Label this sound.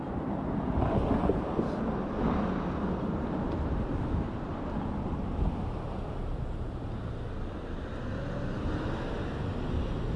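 road noise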